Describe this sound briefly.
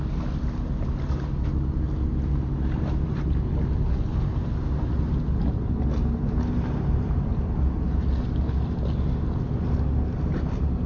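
A boat's engine running steadily, a low drone with wind buffeting the microphone.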